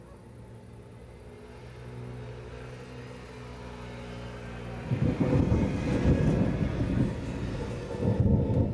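Thunder rumbling: a loud, uneven low roll that starts about four and a half seconds in and keeps surging. Before it, a low steady hum.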